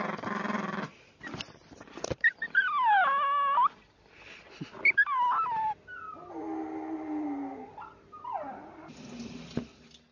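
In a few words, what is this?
dog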